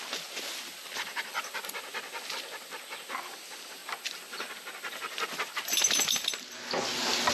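A dog panting, with small clicks mixed in. Near the end it gives way to the sizzle of frog legs frying in a pan.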